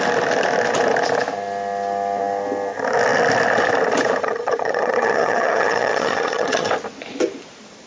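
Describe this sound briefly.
OO-gauge model diesel locomotive hauling a rake of tank wagons along sectional track: a steady whirring of the small electric motor and running gear.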